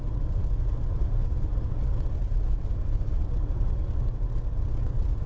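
Heavy truck's engine and road noise heard inside the cab while cruising at highway speed: a steady, low drone that does not change.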